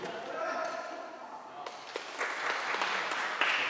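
Badminton play in an echoing hall: a sharp racket strike right at the start and a few lighter knocks later, with men's voices calling out.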